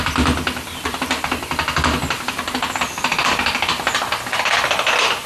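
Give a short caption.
Bottle jack being lowered: a metal jack handle clicking and rattling as the jack's release is twisted, with a few dull thuds.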